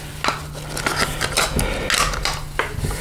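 Sharp plastic clicks and taps from a small battery-powered ladybug desk vacuum being handled as its snap-on top is fitted back over the batteries, several separate clicks spread over a few seconds.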